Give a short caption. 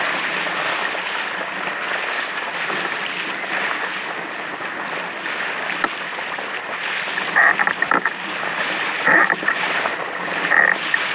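Water rushing and splashing against a windsurf board as it sails over choppy sea, with irregular sudden louder slaps of chop against the hull over a steady wash of spray.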